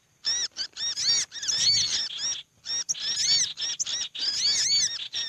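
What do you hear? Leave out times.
Bird-lure recording for small birds: a dense, busy mix of a common iora's harsh chattering, an olive-backed sunbird's noisy twittering and a black-naped monarch's calls, laid together to sound like agitated birds with one caught ('kejepit'). High chirps and trills follow one another.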